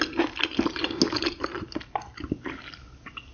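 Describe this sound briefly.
A person chewing and eating food close to the microphone.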